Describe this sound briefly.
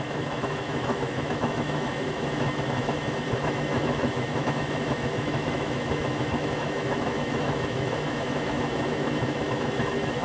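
Front-loading washing machine drum tumbling a wet, sudsy wash load: a steady motor hum under the churn of wet laundry.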